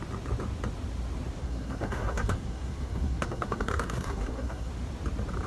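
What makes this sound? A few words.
marker pen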